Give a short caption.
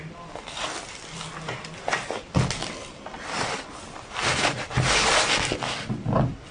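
Rustling and crinkling of a large rolled diamond-painting canvas and its protective paper sheet being unrolled and smoothed flat by hand, in irregular bursts with a few small clicks.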